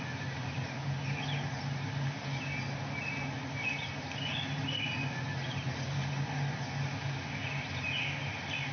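Outdoor park ambience: small birds chirping now and then over a steady low rumble.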